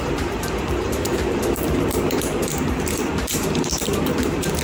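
Clear plastic shrink-wrap seal crinkling and crackling as fingers pick at it and peel it off a jar's lid, in irregular small clicks.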